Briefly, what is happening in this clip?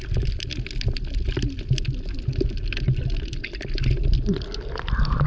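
Underwater sound heard through a submerged action camera: a muffled low rumble scattered with many sharp crackling clicks.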